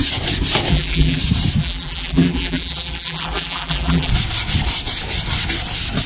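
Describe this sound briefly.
Scrubbing along a car door's trim strip and window seal by hand.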